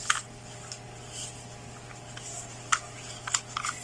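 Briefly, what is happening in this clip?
Small plastic toy pieces being picked up and handled.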